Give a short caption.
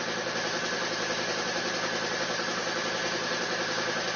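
A steady mechanical hum, even in level throughout.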